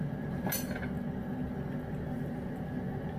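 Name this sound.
bowl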